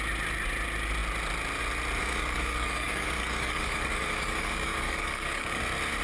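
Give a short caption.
Racing kart engine heard on board, its pitch rising again and again as the kart accelerates, under heavy wind rumble on the microphone. A few sharp knocks break through.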